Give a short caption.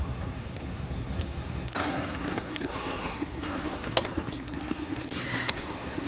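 Water boiling in a clay pot over a wood fire, with a steady bubbling hiss and scattered sharp crackles.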